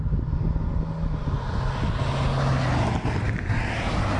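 Road vehicles passing at speed, a rushing tyre-and-engine noise that builds to a peak about three seconds in and then eases off, over a steady rumble of wind on the microphone.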